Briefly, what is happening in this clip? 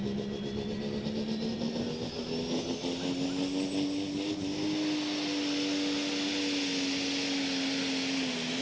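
A Case IH super stock pulling tractor's turbocharged diesel engine runs flat out under full load as it drags the sled, its pitch held high and wavering briefly mid-pull.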